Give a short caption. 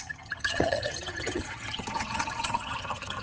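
Agua de tamarindo poured from a glass pitcher of ice into a tall glass: a steady splashing pour as the glass fills and froths.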